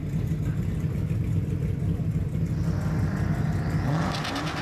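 Loud, steady low rumble of high-performance drag cars' engines at the starting line, with a rev rising in pitch about four seconds in.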